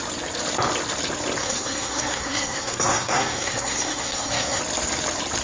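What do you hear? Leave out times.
Chicken adobo simmering in its thick, reduced sauce in a metal pot, with a steady sizzle, as a wooden spatula stirs the pieces. A few knocks against the pot break in.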